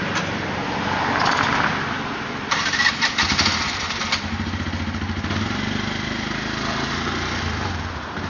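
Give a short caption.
Motor vehicles passing.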